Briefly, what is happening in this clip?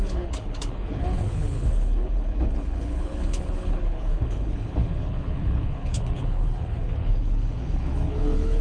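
Caterpillar 120K motor grader's diesel engine running under load, heard from inside the cab, its speed rising and falling as the blade works.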